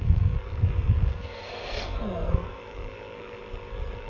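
Wind buffeting the microphone in irregular low rumbles that die down about one and a half seconds in, over a steady faint electrical hum.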